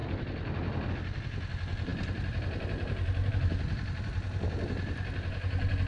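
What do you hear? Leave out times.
Kawasaki Ninja motorcycle engine running at low speed as the bike rolls and slows.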